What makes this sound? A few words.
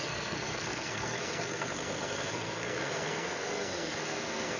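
diesel engine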